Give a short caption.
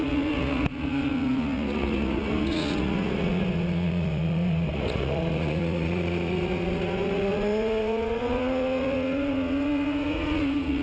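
Kawasaki Z1000 inline-four engine at racing speed, heard from onboard with wind rushing over the bike.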